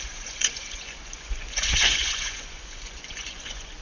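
River water lapping and sloshing around a drift boat over a steady low rumble, with a brief splash about two seconds in, the loudest sound.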